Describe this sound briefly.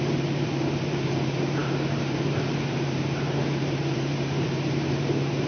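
A machine running steadily with a constant low hum.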